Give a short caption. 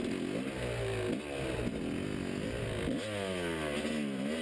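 A 2005 Yamaha YZ250's two-stroke single-cylinder engine, heard from on board while riding, revving up and dropping back over and over under throttle and gear changes.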